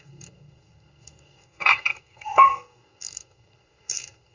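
Two metal clinks, the second ringing briefly, then a hand ratchet wrench clicking in short strokes about every three quarters of a second as a brake caliper bracket bolt is turned.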